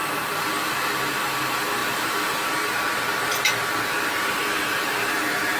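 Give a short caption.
Steady blowing hiss of a hot air rework station, with a few steady tones in it, heating the power-phase components of an EVGA GTX 970 graphics card to swap a MOSFET driver.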